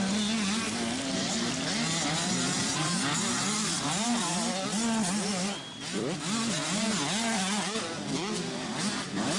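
Several small two-stroke youth motocross bikes racing, their engines revving up and down over and over as the riders work the throttle and shift.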